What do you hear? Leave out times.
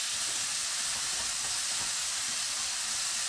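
Diced potato, carrot, onion and zucchini sizzling steadily in oil in a nonstick wok as they are stir-fried with wooden chopsticks, cooking until the potato is done.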